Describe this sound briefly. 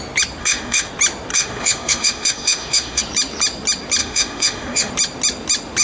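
Eurasian three-toed woodpecker nestlings begging for food from the nest cavity.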